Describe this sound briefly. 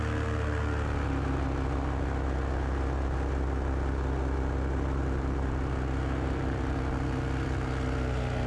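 Small propeller engine of a light aircraft in flight, with wind rushing past.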